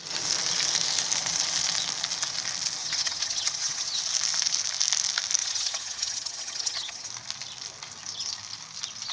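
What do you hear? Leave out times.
Rainbow trout pieces frying in oil in a nonstick skillet: a steady sizzle.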